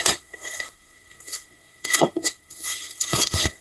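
Handling noise: two sharp clicks at the start, a few more clicks about two seconds in, and a short rustle a little after three seconds, like hard plastic items being picked up and set down.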